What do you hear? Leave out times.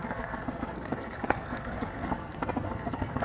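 Motorcycle engine running while riding, heard from the bike itself, with a steady rush of noise.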